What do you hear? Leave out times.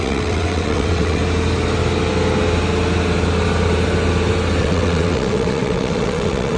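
Volvo EC480LC crawler excavator's diesel engine running steadily, with a steady whine from its hydraulics.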